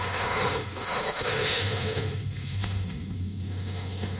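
Airbrush spraying paint in three hissing bursts of about a second each, over a steady low hum.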